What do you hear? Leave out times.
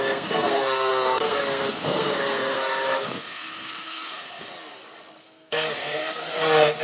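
Makita jigsaw cutting wood, its motor whine dipping in pitch under load and recovering again and again.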